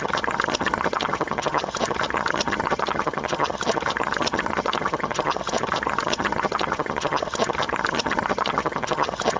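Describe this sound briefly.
Water boiling, bubbling steadily and evenly.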